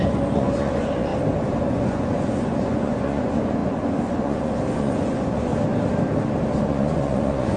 Mit den Buslinien 154, 156 und 351 über 27 Stationen von der nördlichsten (Steinwerder, Alter Elbtunnel) bis zur südlichsten (Moorwerder Kinderheim) Bushaltestelle Wilhelmsburgs.